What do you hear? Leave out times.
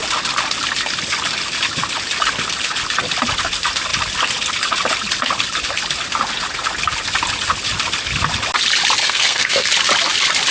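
Water pouring from cut bamboo spouts and a turning bamboo waterwheel, trickling and splashing into a shallow stone-lined pond, with many small drips and splashes.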